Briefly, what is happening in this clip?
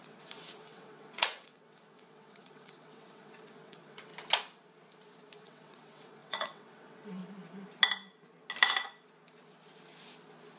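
Canned tuna sizzling in a cast iron skillet while a utensil stirs and scrapes it with rapid clicks against the pan.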